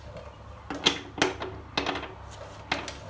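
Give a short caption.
Hand tools working on a Harley-Davidson Road King's rear axle adjuster: a few sharp metal clicks and knocks.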